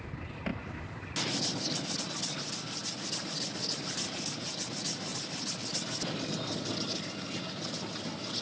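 Sanding cured body filler on a car roof panel, a steady rasping scrub that starts abruptly about one and a half seconds in. Before it there is a quieter scrape of a plastic spreader on the filler.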